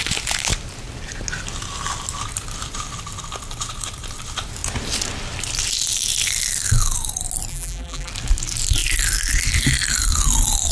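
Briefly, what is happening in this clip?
Fizzy popping candy crackling and fizzing in the mouth close to the microphone, the hiss rising and falling as the mouth moves.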